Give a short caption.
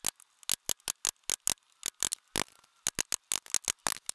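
A dovetail backsaw cutting through hardwood in rasping strokes.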